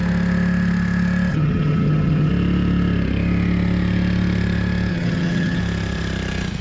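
Small outboard motor running steadily, driving an inflatable boat along at speed across the lake.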